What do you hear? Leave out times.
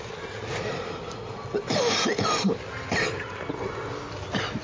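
A man coughing and clearing his throat.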